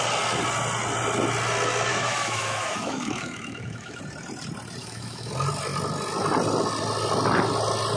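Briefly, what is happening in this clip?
Diesel engine of a JCB 3DX backhoe loader running under load while its front loader bucket scrapes and pushes into a bank of earth, with soil crunching and scraping against the bucket.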